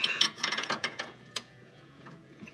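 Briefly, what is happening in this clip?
Hand wrench working the fitting of a power steering pressure hose a fraction of a turn at a time: a run of irregular sharp metal clicks and ratcheting.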